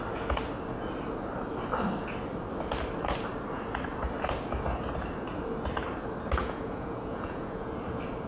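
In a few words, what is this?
keyboard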